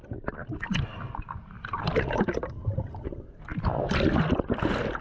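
Underwater bubbling and gurgling with irregular knocks and clicks, heard with the camera under the surface.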